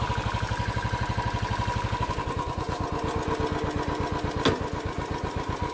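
Royal Enfield Classic 350's single-cylinder engine idling with a steady, even thump. A single sharp click comes about three-quarters of the way through.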